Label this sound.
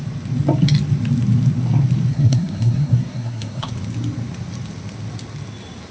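frying batter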